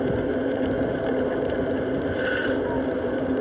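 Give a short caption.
Steady rush of wind buffeting and tyre noise on a moving camera while riding along a road.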